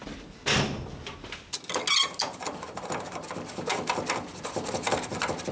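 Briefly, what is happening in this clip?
Mostly quiet, with sparse sharp clicks and clinks of metal pipe fittings being handled and tightened on a compressed-air line drop.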